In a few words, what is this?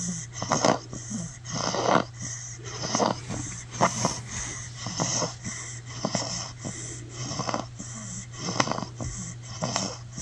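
snoring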